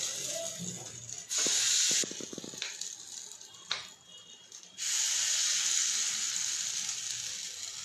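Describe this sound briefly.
Rava appe batter sizzling in hot oil in the cups of an appe pan as spoonfuls are dropped in, the sizzle coming in several stretches that each start sharply and fade, with a few light spoon clicks.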